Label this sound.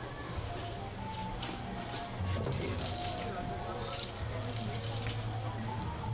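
insect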